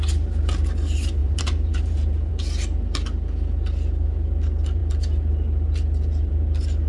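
Tarot cards being handled: soft clicks, slides and rustles as cards are fanned through in the hands and touched on a wooden table, over a steady low hum.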